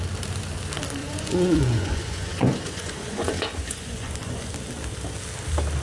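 Fried rice sizzling in a steel wok while a metal spatula stirs and scrapes it, with two sharp metal clinks about two and a half and three and a half seconds in.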